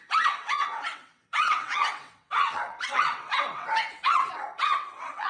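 Small poodle-type dogs barking at each other in a rapid string of high barks, about two to three a second, which stops at the very end.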